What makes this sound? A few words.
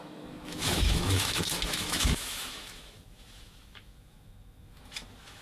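handling noise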